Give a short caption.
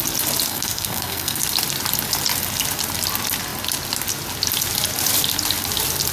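Vegetarian chả patties frying in hot oil in a pan.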